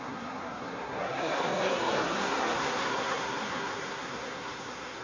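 A pickup truck driving past on the street, its road noise swelling to a peak about one and a half seconds in and then slowly fading as it moves away.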